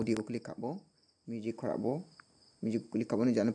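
A man speaking in short phrases with pauses, over a steady high-pitched insect trill.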